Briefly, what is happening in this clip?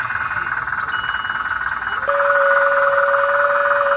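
A steady chorus of trilling frogs.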